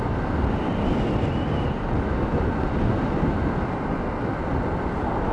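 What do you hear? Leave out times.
Steady wind rush and road noise of a 125 cc bike being ridden along at town speed, mostly a low rumble with no clear engine note, picked up by a camera mounted on the rider.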